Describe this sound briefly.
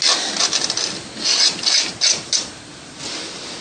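Scratchy scraping and light tapping at a small wire-mesh strainer over a ceramic bowl as drained quandong and bush lime pieces are knocked out.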